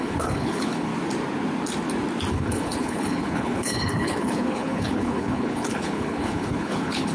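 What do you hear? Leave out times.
Hand-eating sounds: fingers squishing and mixing rice with dal on a steel plate.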